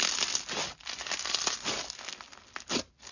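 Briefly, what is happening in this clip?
Clear-based bingsu bead slime packed with beads being squeezed, stretched and pressed by hand.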